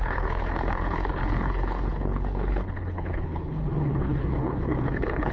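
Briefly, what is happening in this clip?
Tillotson 225 single-cylinder four-stroke kart engine running at racing speed, its note rising on the straights and falling as the throttle is lifted for corners.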